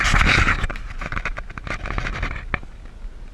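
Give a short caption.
Close rustling and scratching with scattered clicks while a small largemouth bass is lowered by hand into the pond for release.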